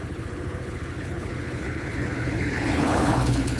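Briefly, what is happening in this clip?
A vehicle engine idling steadily.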